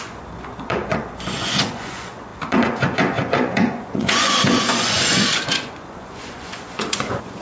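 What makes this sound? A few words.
electric screwdriver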